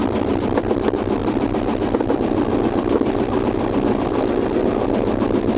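A sailboat's engine running steadily at a constant speed, a dense, even drone with a fast rhythm.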